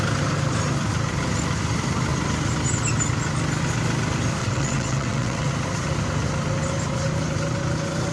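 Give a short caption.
Tractor engines running steadily while driving in a convoy, heard from aboard one of the vehicles.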